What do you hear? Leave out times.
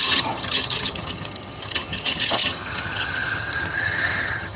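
Loose plastic Lego pieces rattling and clattering in a bowl as a hand rummages through them.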